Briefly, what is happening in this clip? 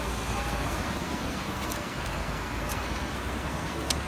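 City street traffic noise.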